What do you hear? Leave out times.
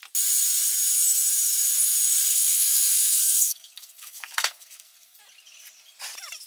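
Table saw cutting wood in two long stretches with a pause between.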